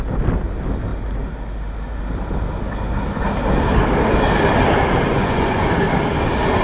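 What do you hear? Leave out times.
A Class 390 Pendolino electric train running in along the platform.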